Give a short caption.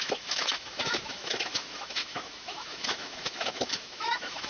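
Irregular clicks, taps and knocks of clamps and wooden parts being handled and set on a workbench, with a little rustling between them.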